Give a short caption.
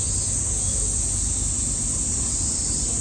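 Cicadas calling in chorus: a steady, high, sizzling hiss.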